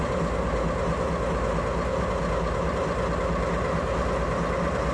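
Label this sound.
diesel locomotive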